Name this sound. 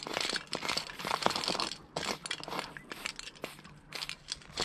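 spray paint can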